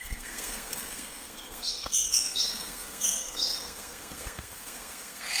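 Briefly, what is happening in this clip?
Birds fluttering and flapping their wings in repeated irregular flurries.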